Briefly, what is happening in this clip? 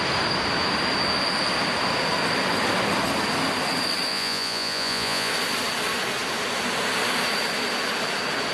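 Passenger train coaches rolling past at close range: a steady rush of wheel and rail noise with a thin, steady high-pitched whine held almost throughout.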